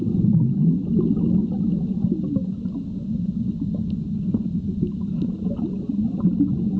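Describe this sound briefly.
Underwater camera sound: a steady, muffled low rumble of water heard through the camera's waterproof housing.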